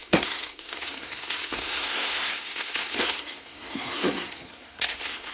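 Large sheets of paper rustling and crinkling as they are spread and pulled around a ceramic toilet bowl on a counter, with a few sharp knocks.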